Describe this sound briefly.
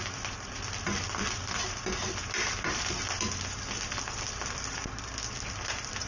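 Chopped garlic sizzling in hot oil in a nonstick frying pan, a steady hiss with scattered pops.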